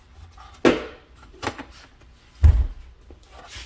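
Knocks and clunks of a turbocharger and its oil drain line being handled on a metal workbench. There are three sharp knocks, the third, about two and a half seconds in, the loudest with a dull thud, and then fainter handling noise near the end.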